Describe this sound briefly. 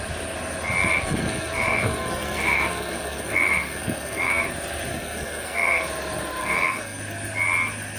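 Frogs calling from flooded rice paddies.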